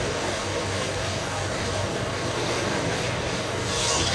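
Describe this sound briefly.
Hand-held propane torch burning with a steady roar while heating a nut held in pliers to bring it very hot for oil blackening.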